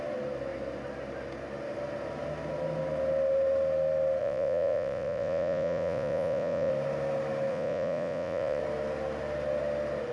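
Diesel light truck's engine held at high revs, a loud steady strained note as the truck pulls forward through deep mud; the revs drop away near the end.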